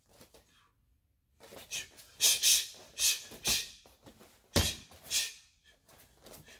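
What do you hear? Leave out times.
A martial artist performing a form.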